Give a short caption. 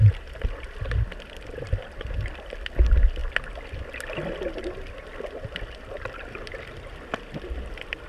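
Muffled water movement heard underwater.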